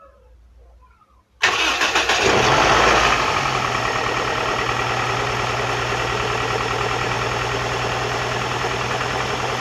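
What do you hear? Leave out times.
Car petrol engine started with a replacement coolant temperature sensor fitted.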